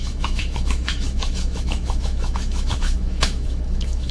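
Hands rubbing milky lotion (emulsion) onto skin close to a binaural microphone: quick, repeated moist rubbing strokes with small sticky clicks, several a second.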